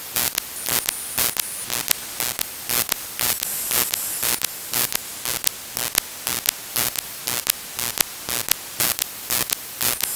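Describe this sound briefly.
Radio-frequency interference on the 2-metre amateur band, heard through a software-defined radio receiver in upper-sideband mode.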